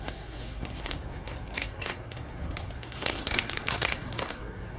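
Plastic food packet crinkling as it is handled over a bowl: scattered crackles, thickest and loudest about three and a half seconds in.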